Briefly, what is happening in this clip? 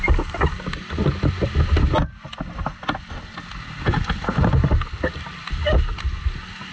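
Motorcycle creeping through heavy rain on a flooded road: a steady hiss of rain and wet tyres, with the engine running low underneath.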